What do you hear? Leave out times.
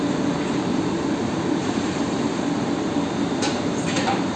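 Steady rushing hum of commercial kitchen fans around a wok range.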